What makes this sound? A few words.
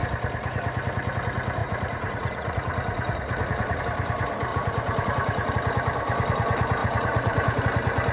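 motorcycle engine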